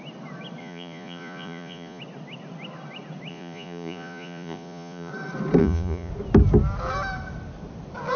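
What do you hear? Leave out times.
Geese honking.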